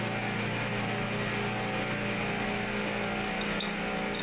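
Steady hum and rush of running plant-room machinery (chiller and pump motors), with a couple of faint light clicks near the end.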